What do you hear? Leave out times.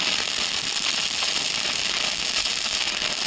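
Flux-core arc welding: the arc of a Harbor Freight Titanium 125 flux welder crackling steadily while a slow bead is run along a seam.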